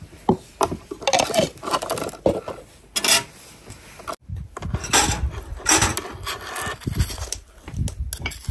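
Metal spoon and steel skewers knocking and scraping on a wooden serving board as grilled food is arranged: irregular clicks and knocks.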